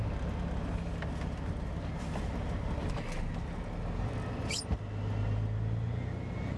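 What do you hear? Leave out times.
Semi-truck diesel engine running at low speed, heard from inside the cab as the truck creeps and turns.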